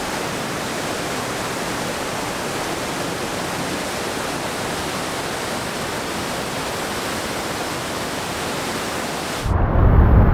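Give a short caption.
Whitewater rapids rushing in a steady roar.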